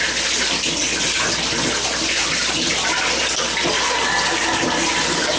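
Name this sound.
running water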